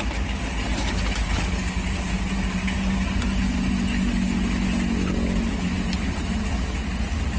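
Steady low hum of a car's engine idling, heard from inside the cabin, with a few faint crunches of tortilla chips being eaten.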